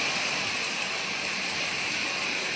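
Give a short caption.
Steady hiss of a severe hailstorm, with hail and rain falling and floodwater rushing down a hail-covered street.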